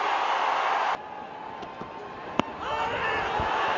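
Cricket stadium crowd cheering a wicket, cut off abruptly about a second in. Quieter ground noise follows, with a single sharp crack of the ball at the batter's end about halfway through, then players shouting an appeal as the crowd noise rises.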